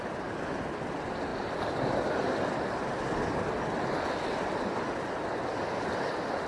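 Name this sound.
surf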